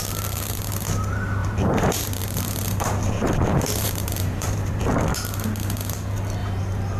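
High-voltage electric arc crackling and buzzing in about four bursts of roughly a second each, switched on and off, with a short rising whine before some of them. The last couple of seconds are quiet.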